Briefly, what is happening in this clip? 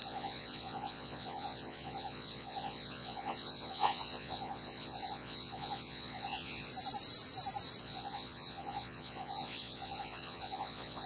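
Insects trilling in a steady, unbroken high-pitched drone.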